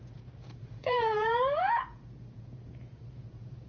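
A child's drawn-out "uhh" of about a second, starting a little after half a second in, high-pitched and sliding down then up in pitch, over a faint steady low hum.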